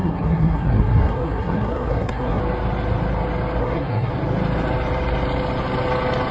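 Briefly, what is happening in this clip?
Polish air-ambulance (LPR) helicopter, a Eurocopter EC135, flying low overhead.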